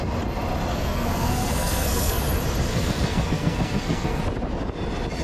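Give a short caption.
Norfolk Southern intermodal freight train's double-stack container cars rolling past: a loud, steady rumble and clatter of steel wheels on the rails, with a faint high squeal from the wheels.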